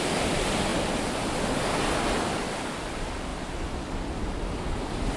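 Atlantic surf breaking and washing up a sandy beach: a steady rushing noise.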